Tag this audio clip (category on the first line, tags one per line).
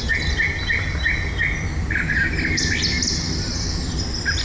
Soundscapes > Nature
data-to-sound
alice-holt-forest
modified-soundscape
Dendrophone
sound-installation
raspberry-pi
field-recording
weather-data
artistic-intervention
natural-soundscape
nature
phenological-recording
soundscape